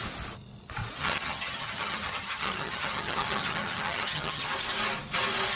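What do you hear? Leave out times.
Garden hose nozzle on its jet setting blasting water into a metal charcoal grill: a steady hiss of spray spattering on the metal.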